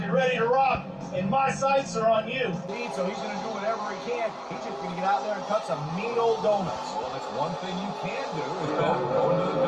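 A man talking for about three seconds, heard from a television broadcast, then a steady din of arena noise with a monster truck engine rising and falling in pitch.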